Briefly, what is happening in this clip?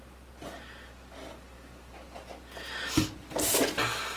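Cardstock pieces being handled and glued by hand: faint rustles and small taps.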